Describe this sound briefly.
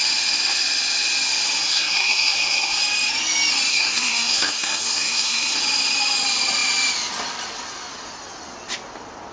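Electric motors and rotors of a Double Horse 9053 Volitation coaxial RC helicopter in flight: a steady high whine whose pitch dips and recovers again and again as the throttle is worked.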